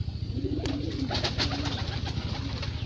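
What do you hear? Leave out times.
Pigeons cooing in a loft.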